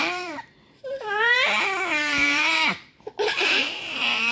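A baby and a toddler girl laughing in three long, high-pitched outbursts, each falling in pitch as it dies away.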